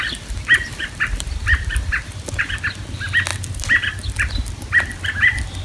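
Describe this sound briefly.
Birds chirping and calling steadily, with a low rumble underneath.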